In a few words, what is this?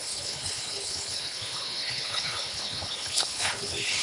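insects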